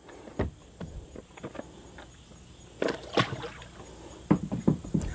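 Scattered knocks and clunks of a Henry U.S. Survival Rifle being handled against a plastic kayak and set in the water to float, with a louder cluster of knocks about three seconds in. A short laugh right at the end.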